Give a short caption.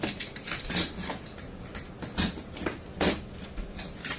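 Plastic Plarail toy track pieces clicking and knocking as a yellow track piece is handled and fitted onto the pink track.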